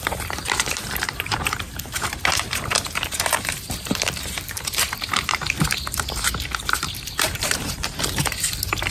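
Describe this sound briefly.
Cats eating, with many small crisp crunches of food being chewed.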